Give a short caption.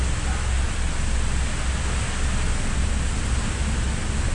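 Strong wind buffeting the microphone on an open ferry deck in a storm, a flickering low rumble over a steady rushing hiss of rain and rough sea.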